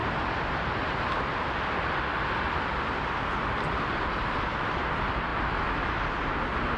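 Steady rushing jet engine noise from a Boeing 747-400 freighter rolling out on the runway after landing, holding level with no distinct tones or knocks.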